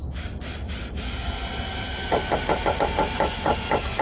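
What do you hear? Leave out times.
Cordless drill/driver driving a screw into a wooden slat: a few short trigger blips.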